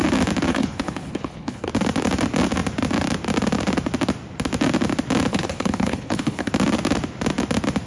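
Daytime aerial fireworks: a dense, continuous barrage of rapid bangs and crackling from many small bursts, easing off briefly about every three seconds before picking up again.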